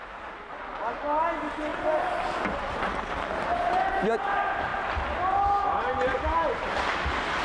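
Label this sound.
crowd shouting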